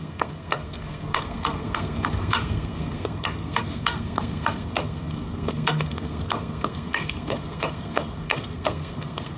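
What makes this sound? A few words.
spoon mixing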